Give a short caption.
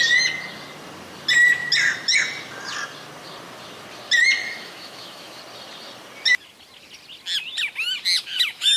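Guira cuckoo calling: several separate phrases of high whistled notes, some rapidly repeated.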